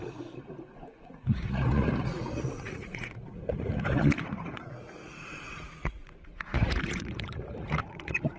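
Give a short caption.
A scuba diver breathing through his regulator underwater.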